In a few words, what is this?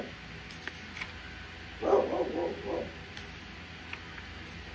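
dog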